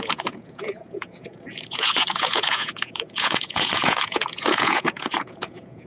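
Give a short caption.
Foil wrappers of 2010 Bowman Chrome retail baseball card packs being torn open and crinkled by hand.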